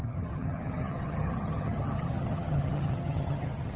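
Road traffic on a nearby street: a steady low rumble of passing vehicles that builds slightly toward the middle and eases near the end.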